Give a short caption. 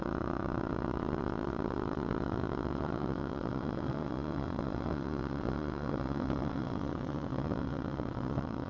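TaoTao TBR7 dirt bike's small single-cylinder four-stroke engine running steadily while riding.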